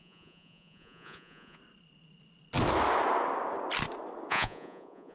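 A single shotgun shot about two and a half seconds in, sharp and loud, its echo fading slowly through the woods over the next couple of seconds. Two short sharp clicks follow about half a second apart.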